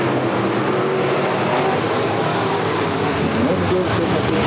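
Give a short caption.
A field of dirt late model race cars running laps on a dirt oval: many V8 engines at once, their pitch rising and falling in waves as cars come by and go away, with no pause in the noise.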